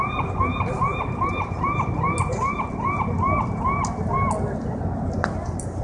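A bird calling in a quick, evenly spaced series of about a dozen short arched notes, about two to three a second, that stops about four and a half seconds in. A single sharp click or knock follows about a second later.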